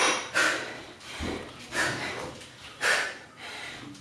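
A woman breathing hard from exertion while front-squatting a loaded barbell: about four short, forceful exhales, unevenly spaced.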